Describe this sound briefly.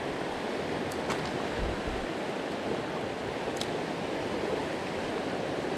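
Rushing water of a rain-swollen mountain stream running over stones, a steady wash of noise.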